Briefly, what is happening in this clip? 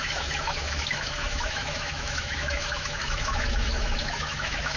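Steady trickle of water falling from a concrete pipe into a shallow rocky pool, with a few soft low bumps.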